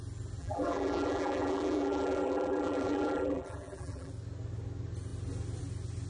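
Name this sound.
train horn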